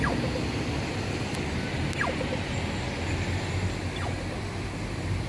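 Steady rumble of city traffic, with three short falling whistles from birds cutting through it.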